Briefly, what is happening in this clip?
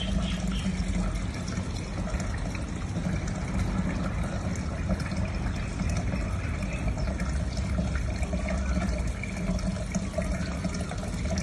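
Water pouring steadily into a concrete fish pond from its circulation system, over a low steady hum.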